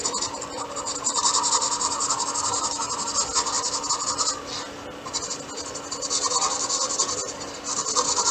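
HB graphite pencil shading on sketchbook paper: faint scratching strokes in stretches, with short pauses about five seconds in and again a little before the end.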